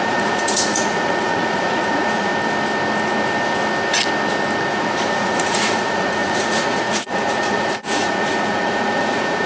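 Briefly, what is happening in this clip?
A steady mechanical hum with a faint fixed whine, like a kitchen fan, broken by several short sudden dropouts. Now and then there are brief crinkles of a plastic pack as the squid is unwrapped and handled.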